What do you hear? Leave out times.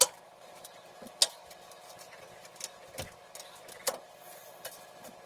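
Scattered sharp clicks and knocks from hands working at a furnace's sheet-metal vent pipe.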